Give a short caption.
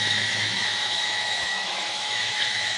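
Dyson V11 cordless stick vacuum switched on in Eco mode, its motor coming up at once to a steady high whine with a few clear tones over a low hum, sucking through the extension wand and nozzle.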